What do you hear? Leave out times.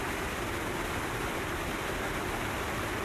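Water fountain jet splashing into a pool: a steady rush of falling, splashing water.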